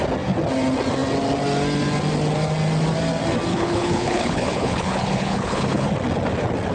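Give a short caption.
Race-prepared BMW E46 3 Series engine heard from inside its stripped, caged cabin, accelerating hard on track. Its pitch climbs in each gear and drops at the upshifts, over steady road and wind noise.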